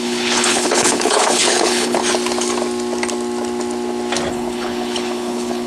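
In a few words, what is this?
wheel hub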